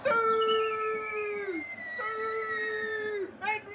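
A person's voice holding two long wailing notes of about a second and a half each, each sagging in pitch as it ends.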